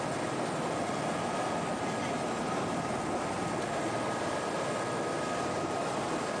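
Tour helicopter's turbine engine and rotor heard from inside the cabin: a loud, steady rush of noise with a thin, steady high whine over it.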